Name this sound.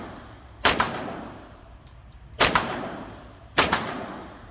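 suppressed gunfire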